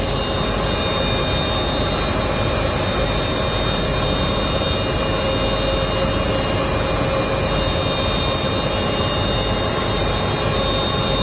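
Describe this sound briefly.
Pieralisi olive-oil extraction machinery running steadily while oil is being produced: a loud, even mechanical hum with several constant high whining tones from the spinning centrifuge line.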